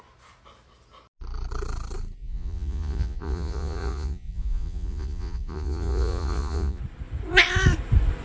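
Cat purring loudly while being scratched on both cheeks, a contented purr in five stretches of about a second each, breath by breath. Near the end a short sharp cry is followed by a few soft thumps.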